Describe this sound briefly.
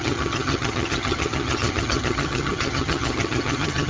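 Two-wheel walking tractor's single-cylinder engine running steadily as it pulls a plough through the soil, with a few faint clicks from the plough frame.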